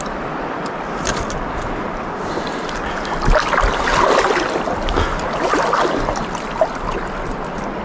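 River water running steadily, with scattered small clicks and a louder spell of splashing or rattling about three and a half seconds in.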